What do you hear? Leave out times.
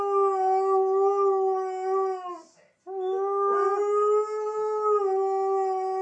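Six-month-old Alaskan Malamute puppy howling: a few short calls that slide down in pitch.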